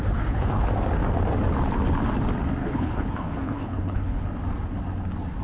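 A motor vehicle passing on the street, its engine and tyre noise growing louder to a peak about one to two seconds in, then fading away.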